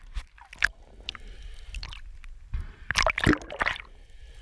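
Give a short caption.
Water sloshing, gurgling and splashing around a camera at the sea surface, with irregular sharp knocks and splashes over a low rumble.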